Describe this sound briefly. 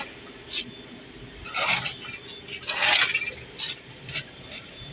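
Three short, loud scraping sounds with a few light clicks between them, over a faint steady hum.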